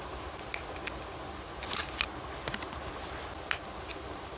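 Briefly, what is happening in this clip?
Paper sticker flakes being handled, peeled and pressed down onto a journal page: scattered light crinkles and crisp ticks.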